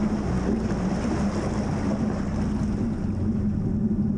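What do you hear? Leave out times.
Off-road vehicle engine running steadily while under way, with wind noise on the microphone.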